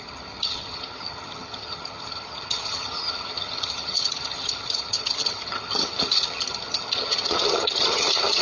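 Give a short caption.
Eurasian bullfinches feeding on a tray of sunflower seeds.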